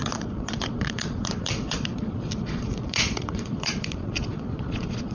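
Plastic shell halves of a Honda key fob clicking and tapping as they are pressed and worked together by hand: a run of scattered sharp clicks, two louder ones a little past the middle. The case is not snapping shut, which the owner puts down to the displaced buttons inside.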